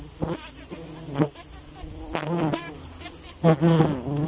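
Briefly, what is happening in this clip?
Insects buzzing around an opened stingless-bee (kelulut) hive: a steady high-pitched drone throughout, with short, lower buzzes that waver in pitch passing close several times.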